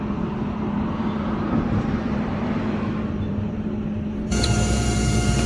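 Slot-car tyre truer's small electric motor spinning a foam-rubber front tyre against the abrasive, a steady hum with a sanding hiss as the rubber is turned down to true. About four seconds in it cuts abruptly to a louder steady motor hum with several whining tones.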